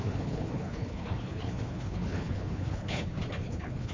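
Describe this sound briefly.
MBTA Red Line subway train running on the rails, heard from inside the car as a steady loud rumble of wheels and motors.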